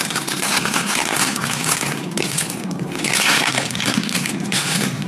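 Continuous crinkling and crackling rustle of something being handled, busiest about three to four seconds in.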